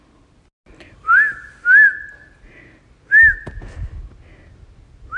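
A person whistling four short notes, each sliding up and then held briefly. There is a soft bump about halfway through.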